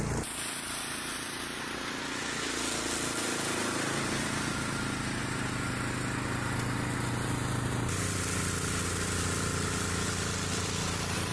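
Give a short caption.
An ATV and the tow-behind Rammy brush cutter, which has its own small petrol engine on the deck, running steadily while mowing tall grass. The engine note shifts a little under load.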